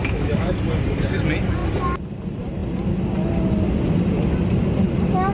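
Airliner cabin on the ground: a steady low rumble of the aircraft's running systems with faint passenger chatter over it. The background changes abruptly about two seconds in.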